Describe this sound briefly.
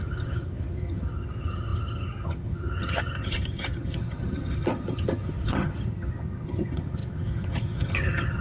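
Stack of Topps Gallery baseball cards being handled and sorted in the hands: soft rustling and scattered light clicks of card edges.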